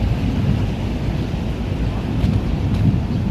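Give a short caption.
Shallow stream water running over rocks, with wind rumbling on the microphone.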